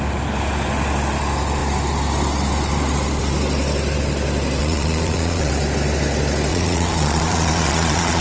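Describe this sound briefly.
Komatsu D85A-18 crawler bulldozer's diesel engine running steadily with a deep, even hum while the dozer works earth.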